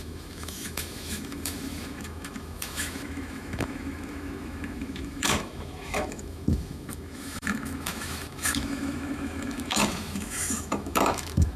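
A cat's paw batting a plastic fidget spinner on a wooden tabletop: scattered clicks, knocks and scrapes, the sharpest about halfway through and several more near the end.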